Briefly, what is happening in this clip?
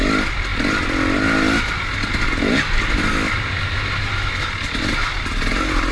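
Dirt bike engine revving up and dropping off again and again as the throttle is worked, with the bike rattling and clattering over rough trail and a few sharp knocks.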